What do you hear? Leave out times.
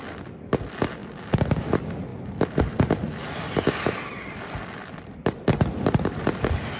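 Aerial firework display: shells bursting in a rapid, continuous run of sharp bangs over a steady din.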